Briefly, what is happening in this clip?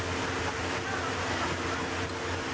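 Volvo double-decker bus heard from inside the lower deck while cruising at speed.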